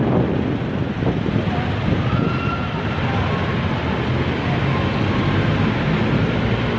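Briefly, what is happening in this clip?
Busy city street traffic: a steady mix of engine and road noise from passing jeepneys, motorcycles and motorcycle tricycles.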